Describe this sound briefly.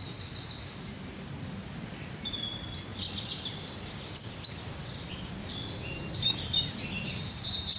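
Several small songbirds chirping and singing: quick high notes and trills throughout, over a steady low background rumble.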